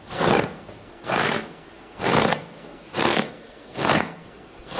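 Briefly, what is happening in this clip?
A performer puffing heavily.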